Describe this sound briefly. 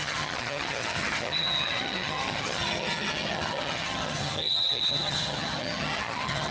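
Volleyball being played in a gym: the ball being struck and thumping on arms and floor again and again, with several short high-pitched squeaks, under constant chatter and calls from players and spectators, echoing in the hall.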